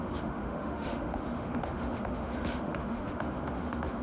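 Plastic tip of an Apple Pencil-style stylus tapping and writing on an iPad's glass screen: about five faint, sharp taps, spread unevenly over a steady low hiss.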